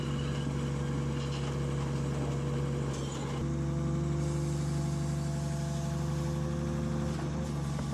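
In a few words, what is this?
car baler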